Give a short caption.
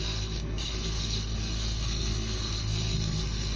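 A 250 hp outboard motor running steadily with a constant low rumble, along with wind and water noise on the boat.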